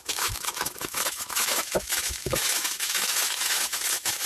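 Cardboard and bubble-wrap packaging rustling and crinkling as it is pulled open by hand: a dense, irregular run of crackles.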